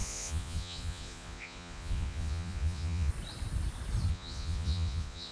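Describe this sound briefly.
Outdoor ambience by a stream.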